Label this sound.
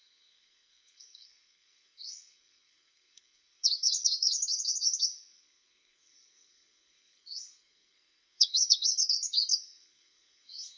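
songbird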